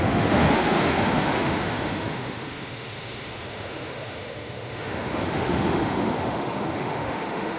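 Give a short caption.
Small waves breaking and washing up a sandy beach.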